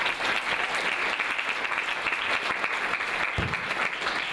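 Audience applauding, a steady run of many hands clapping.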